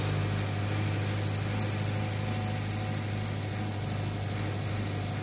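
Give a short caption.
A large farm machine's diesel engine running under load, its pitch rising and falling several times.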